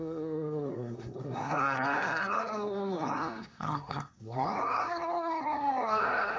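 Scottish Fold cat growling and yowling in long, wavering howls, breaking off briefly about halfway through and then starting again: an angry cat's threat call.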